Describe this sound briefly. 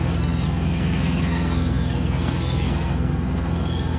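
Steady low drone of a small inshore fishing boat's engine, with gulls calling repeatedly in short wavering cries over it and a few sharp knocks.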